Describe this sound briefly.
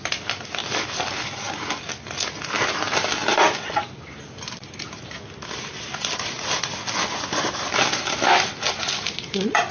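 Kitchen knife sawing through the crisp fried breadcrumb crust of sausage-filled bread rolls with a crackling crunch.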